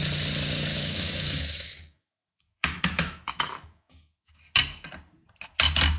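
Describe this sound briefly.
Lego Power Functions XL motor driving a 24:8 gear train that spins a minifigure at high speed.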